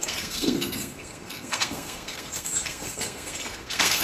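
Handling noises: cloth rustling and light clinks of metal restraint chains, in short scattered bursts.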